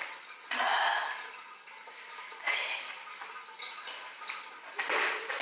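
A few faint rustles, then near the end a jump rope starts slapping the wooden floor in a steady rhythm, about two sharp slaps a second.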